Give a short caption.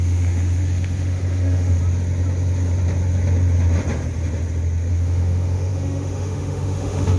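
Tractor-driven wheat thresher, powered by a Massey Ferguson 385 diesel tractor, running steadily with a deep, even drone that dips slightly a few times.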